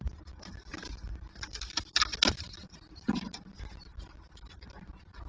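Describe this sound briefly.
Young peregrine falcons in a nest box feeding on prey and shifting about on a floor of plucked feathers: irregular scratching, rustling and tapping of talons and beaks.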